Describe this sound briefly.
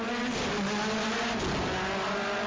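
Rally cars racing past one after another, engines revving hard, the pitch climbing and dropping with each gear change. Two passes are very loud.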